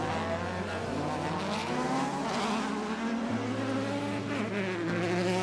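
Several autocross buggy engines revving up and down together, pitch rising and falling as the buggies power through a dirt hairpin one after another.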